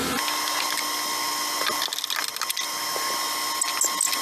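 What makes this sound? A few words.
nail gun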